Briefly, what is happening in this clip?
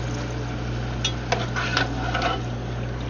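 Hot oil in a Fry Daddy deep fryer sizzling steadily as homemade french fries are lifted out with a slotted spatula. There are short scrapes and knocks of the spatula against the fryer and plate a few times.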